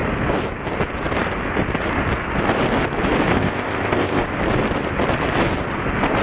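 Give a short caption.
Wind buffeting the microphone on a moving motorcycle at highway speed, with steady engine and road noise underneath.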